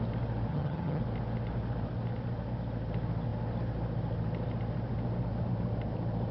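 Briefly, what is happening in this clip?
A small rental boat's motor running steadily under way, a constant low hum with water and wind noise over it.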